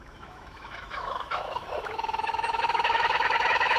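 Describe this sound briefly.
Chorus of animal calls: dense, rapidly pulsing trills held at steady pitches.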